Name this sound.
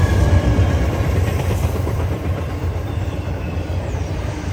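freight train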